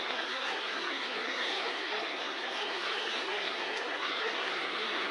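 Small wooden fishing boat's engine running steadily, a constant drone with the rush of wind and water around the hull.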